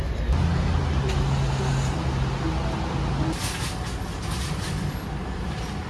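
Low, steady engine rumble of a motor vehicle.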